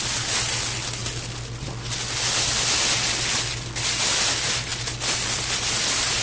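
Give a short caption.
Clear plastic wrap crinkling and rustling close to the microphone as it is handled and gathered around a gift, in uneven stretches with short pauses.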